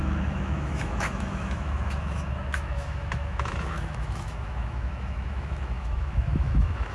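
Heavy diesel truck engine idling with a steady low rumble, a few light clicks and a brief low thump about six and a half seconds in.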